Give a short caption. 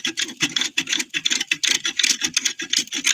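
A bar of soap being grated on a flat stainless-steel hand grater.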